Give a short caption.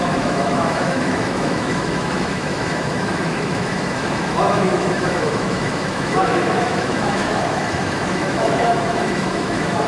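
Busy gym ambience: a loud, steady rumbling noise, with indistinct voices in the mix.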